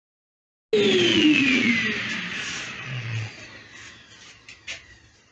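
A 12-inch combination planer/jointer with a helical cutter head winding down after being switched off: the machine's whine falls steadily in pitch and fades over about three seconds. It cuts in suddenly about half a second in, and there is a light click near the end.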